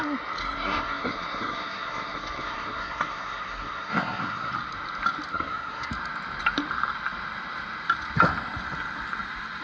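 Underwater sound recorded through a dive camera housing: a steady hiss with a faint steady hum and scattered small clicks, and two short louder bursts about three and a half and eight and a half seconds in, from a scuba diver's regulator exhaling bubbles.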